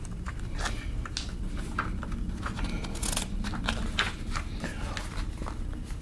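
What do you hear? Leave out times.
Pages of a small book being turned and handled: faint, scattered paper rustles and soft clicks over a steady low room hum.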